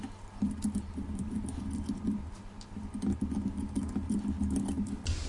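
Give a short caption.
Light, irregular clicks and taps of small plastic mouse parts and a circuit board being handled and pried at while the board is worked out of the opened vertical mouse shell.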